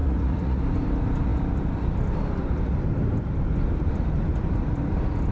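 Royal Enfield Classic 350's single-cylinder engine running steadily at road speed, heard from the moving bike with heavy wind and road rumble on the microphone.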